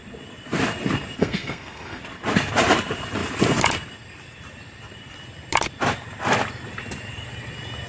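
Rustling and crackling of leaves and undergrowth as a person moves about and crawls into a dome tent, in irregular bursts with quiet gaps, with a couple of sharp clicks about three and a half and five and a half seconds in.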